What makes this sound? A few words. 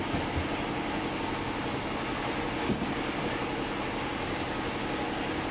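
forklift engine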